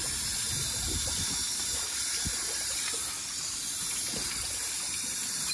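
Water spraying from a garden hose spray nozzle onto a fish-cleaning table, a steady hiss. A short high chirp near the end.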